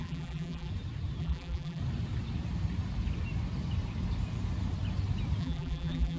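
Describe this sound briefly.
Scattered short bird chirps over a steady low rumble.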